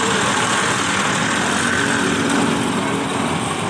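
Belt-driven thresher running at speed off a tractor, a steady mechanical drone of the spinning drum and pulleys with the tractor engine working under load beneath it.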